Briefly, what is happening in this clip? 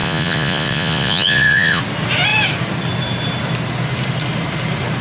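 Kitten mewing.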